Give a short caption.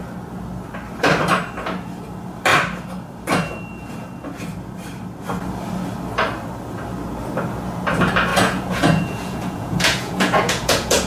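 Small clicks and knocks of a chrome shower-mixer fitting being turned and threaded on by hand, hand-tight only since it seals with a rubber packing. The clicks are scattered.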